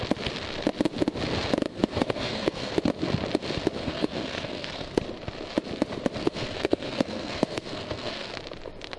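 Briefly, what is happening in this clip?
Fireworks going off in rapid succession: a dense, unbroken string of pops and crackles.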